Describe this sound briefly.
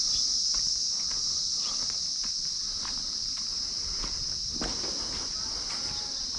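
A steady, high-pitched drone of insects.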